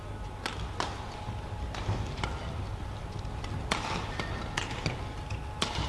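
Badminton rally: a quick series of sharp racket-on-shuttlecock hits, about one every second or less, over a steady low hum of the hall.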